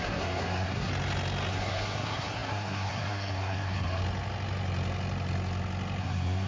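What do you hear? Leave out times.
Mahindra Yuvo 475 DI tractor's diesel engine running steadily under load as it pulls a loaded trolley.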